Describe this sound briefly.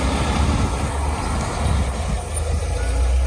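A 1984 BMW 318i E30 running.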